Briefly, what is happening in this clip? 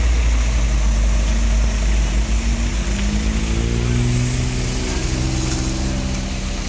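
Heavy trucks, cars and motorcycles in slow traffic, their engines running with a steady low drone.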